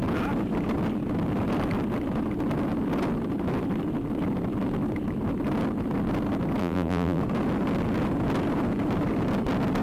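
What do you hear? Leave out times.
Bicycle jolting over cobblestones: a loud, unbroken rumble and rattle with frequent knocks, with wind on the microphone.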